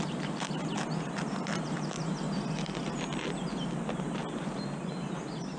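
Large blade of a Victorinox Spartan pocketknife cutting through a crusty bread roll, with scattered faint crackles and clicks from the crust. Faint bird chirps can be heard in the background.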